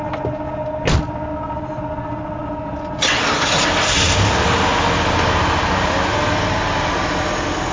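A car door slams shut about half a second in; about two seconds later the car's engine starts abruptly and keeps running steadily.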